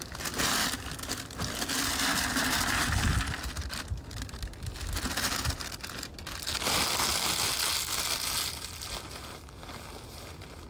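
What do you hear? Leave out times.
Dry Cinnamon Toast Crunch cereal squares poured from the crinkling plastic bag liner into an empty plastic bucket, rattling in two long pours with a short pause between. A few light knocks come before the first pour.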